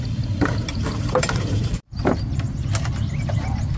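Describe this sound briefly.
Split bamboo strips clicking, tapping and rustling as they are threaded by hand into a conical bamboo fish trap: irregular sharp clicks, a few much louder than the rest, over a low steady hum.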